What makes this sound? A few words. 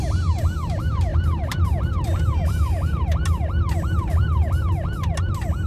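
siren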